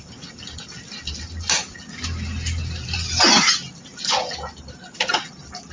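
A spatula stirring a thick vegetable curry in a metal karahi, knocking and scraping against the pot: a sharp tap about one and a half seconds in, then a few scrapes, the loudest about halfway through.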